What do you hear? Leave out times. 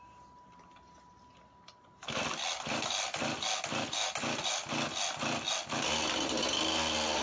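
A Husqvarna 346XP two-stroke chainsaw cold-started.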